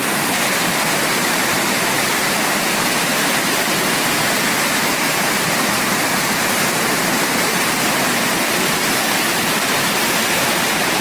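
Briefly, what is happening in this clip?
Whitewater of a river standing wave rushing steadily and evenly, with no change in level.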